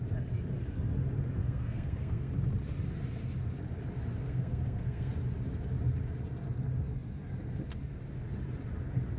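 A car's cabin while driving: a steady low rumble of engine and road noise heard from inside.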